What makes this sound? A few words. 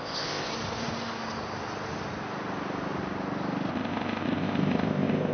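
drone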